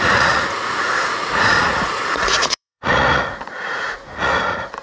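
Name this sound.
breathing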